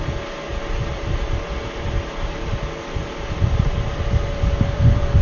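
Steady mechanical hum with a faint steady whine, like a small fan running, under uneven low rumbling; it cuts off abruptly near the end.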